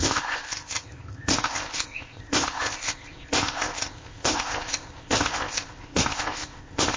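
Twelve-gauge Uzkon AS14 pump-action shotgun fired eight times in quick succession, about one shot a second, with smaller clacks between shots as the pump is worked.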